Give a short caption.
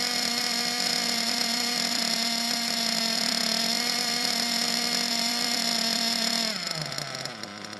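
Nitro RC car engine running at a steady high pitch.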